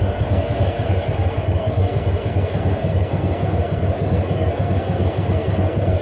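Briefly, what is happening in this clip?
EMD SD60 locomotive's 16-cylinder 710 two-stroke diesel running steadily, heard from the walkway and inside the engine compartment: a loud, low rumble with a fast, even pulsing.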